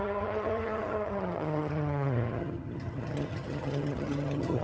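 Open-wheel desert race buggy's engine running hard, its pitch falling over the first few seconds as the car goes by and slows, then short rising revs near the end as it picks its way into the rocks.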